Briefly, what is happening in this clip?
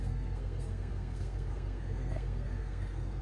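Steady low hum of room noise, with a few faint clicks and mouth sounds of someone eating noodles with a fork from a plastic bowl.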